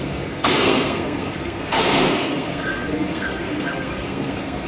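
Forging hammer working: two sudden loud bursts with a hiss, about a second and a quarter apart in the first two seconds, then a steady machinery hum.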